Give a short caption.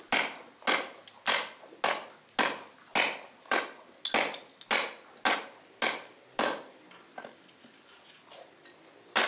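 Siddha khukuri blade chopping into a weathered hardwood log.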